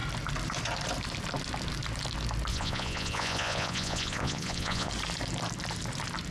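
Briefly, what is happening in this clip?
Chicken stew with potatoes, peas and carrots simmering in a pot on the stove, with many small irregular bubbling pops over a steady low hum.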